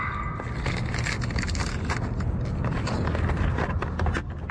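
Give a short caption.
Adhesive tape being pulled and peeled off close to the microphone: irregular crackling and scraping handling noise over a steady low hum.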